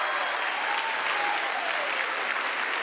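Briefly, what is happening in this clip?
Audience applauding steadily.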